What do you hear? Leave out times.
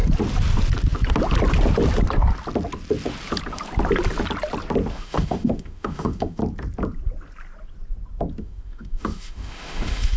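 Kayak paddling: a double-bladed paddle dipping into the water and splashing with each stroke, with water running off the blades.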